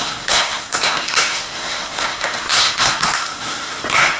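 Plastic packaging crinkling and rustling as hands rummage in a cardboard toy box, with irregular sharp clicks and crackles. The loudest are about two and a half seconds in and again near the end.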